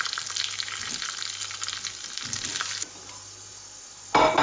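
Tempering of mustard seeds, cumin, cashews and curry leaves sizzling and crackling in hot ghee in a small pan, with scattered pops. About three seconds in the sizzle drops away as the pan comes off the heat, and near the end there is a short, loud double burst as the hot tempering is tipped over the rava idli batter.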